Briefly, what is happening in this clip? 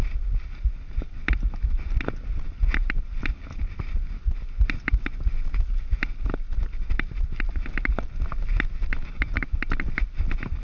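Mountain bike ridden fast down a rough dirt and stone trail: many irregular sharp clicks and rattles from the bike jolting over the ground, over a steady low wind rumble on the microphone.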